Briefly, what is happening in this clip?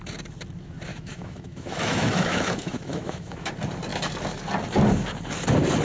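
Ice-fishing gear being pulled out of a pickup bed and onto a sled.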